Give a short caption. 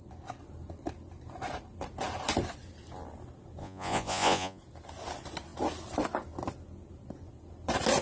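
A cardboard trading-card booster box being opened by hand and its foil packs taken out.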